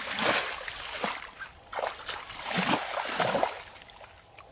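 Bare feet kicking and wading through a shallow muddy puddle, splashing and sloshing the water in repeated bursts with short pauses between them.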